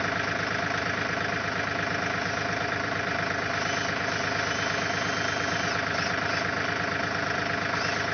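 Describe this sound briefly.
Engine idling steadily.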